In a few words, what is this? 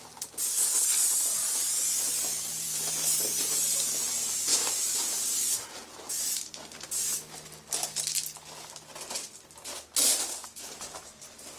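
spray can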